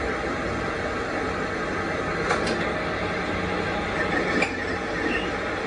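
Metal lathe running, its chuck spinning a steel shaft while a cutting tool turns the end: a steady machine noise. Two sharp clicks come a couple of seconds apart mid-way, and a brief high squeal from the cut follows the second.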